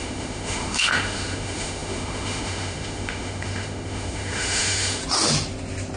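A person eating spicy green chili sambal: a sharp mouth click about a second in, then, near the end, a short loud nasal sniff as she wipes her mouth and nose with a tissue.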